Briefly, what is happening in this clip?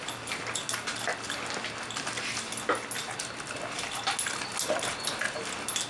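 Great Dane chewing and tearing at a raw sheep shoulder.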